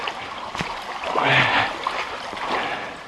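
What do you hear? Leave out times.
Mountain bike tyres splashing through a shallow rocky creek.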